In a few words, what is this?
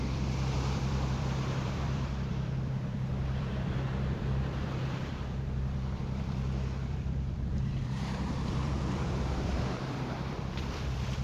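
ocean surf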